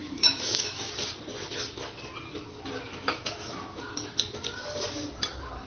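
Close-miked chewing of a mouthful of raw leafy greens. In the second half a metal spoon clinks several times against glass bowls as food is scooped.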